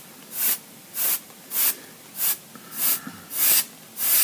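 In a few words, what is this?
airbrush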